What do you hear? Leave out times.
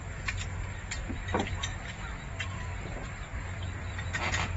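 Scattered light clinks and taps of spoons and chopsticks against bowls as people eat, over a low steady hum.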